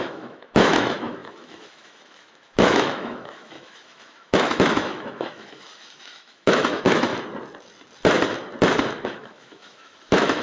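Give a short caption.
Aerial fireworks bursting in quick succession.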